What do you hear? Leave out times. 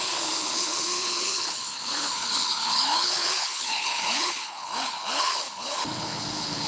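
HPI Savage X 4.6's small two-stroke nitro engine revving up and down over and over as the 1/8 monster truck drives, its pitch rising and falling with the throttle and dipping briefly several times.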